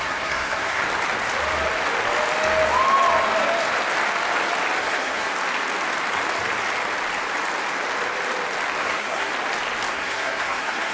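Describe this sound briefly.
Large audience applauding steadily in a concert hall.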